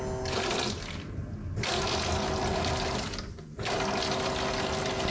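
Electric fuel pump priming new fuel lines: three bursts of a steady pump hum, each with fuel rushing and splashing out of the open line for one to two seconds, stopping briefly in between.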